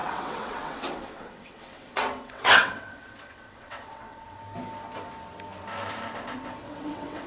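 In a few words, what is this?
elevator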